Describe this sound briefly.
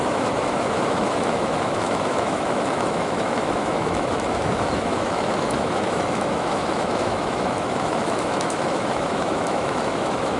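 Steady rainfall: a dense, even hiss of falling rain with fine ticks of single drops, unchanging throughout.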